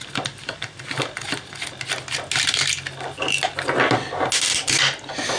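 Small screwdriver and hands working at the plastic housing of a partly dismantled USB condenser microphone: scattered clicks and scraping of metal on plastic, with a few sharper clicks about four and a half seconds in.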